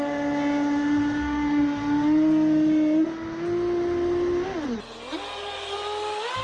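RC racing speedboat's motor whining at high speed. The pitch climbs slowly as it runs flat out, drops sharply about five seconds in as the throttle comes off, then rises and falls again near the end.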